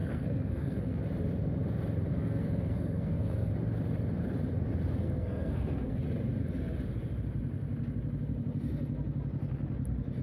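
A 2021 Kawasaki Ninja 650's 649 cc parallel-twin engine running steadily while the bike rolls through traffic at about 40 km/h, slowing almost to a stop near the end.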